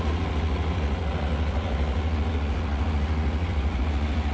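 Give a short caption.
Honda NC750X's parallel-twin engine idling steadily in neutral.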